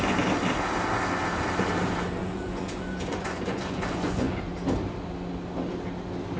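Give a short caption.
JR West Series 103 commuter car at a station stop.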